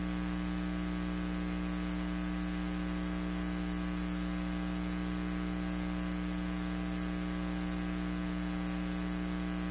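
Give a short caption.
Steady electrical hum with a stack of fixed tones over hiss, unchanging throughout: the empty soundtrack of a silent archival film transfer.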